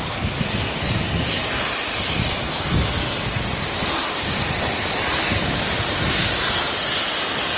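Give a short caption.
Broad-gauge steam locomotive 520, South Australian Railways 520 class, running in alongside the platform and passing close by, with a steady hiss of steam.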